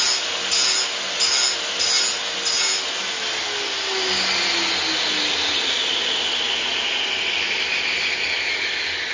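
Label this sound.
power tool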